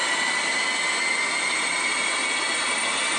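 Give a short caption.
Jet airliner engines spooling up, several whining tones climbing slowly in pitch over a steady rush of engine noise.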